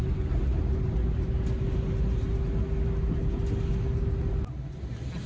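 Engine and road noise inside a small car driving on a city road, a steady low rumble with an even hum. Near the end the hum stops and the noise drops a little.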